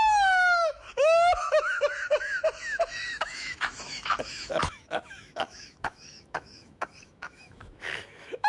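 A loud, high-pitched wailing cry, then a quick run of short cries falling in pitch, like laughter. After that come scattered sharp clicks and taps, and another wailing cry starts at the very end.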